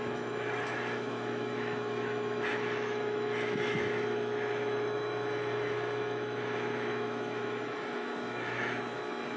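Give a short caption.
Microwave oven running with a steady electrical hum, with a few faint light clicks and rustles over it.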